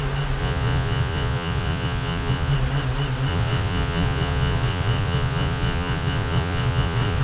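Small FPV quadcopter's brushless motors starting up all at once and then idling at a steady speed: a loud, even hum with a high whine on top. The quad has just been armed and sits on the ground before takeoff, heard through its onboard camera.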